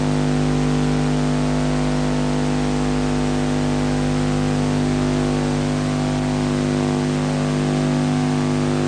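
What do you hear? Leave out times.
Steady electrical mains hum with an even hiss, no other sound.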